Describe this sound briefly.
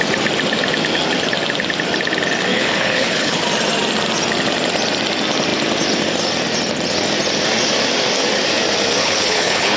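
A group of vintage two-stroke mopeds running together as they pull away one after another, a steady mass of rattling engine noise.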